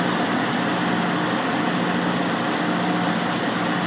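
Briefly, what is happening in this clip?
Truck engine idling steadily, a constant low hum.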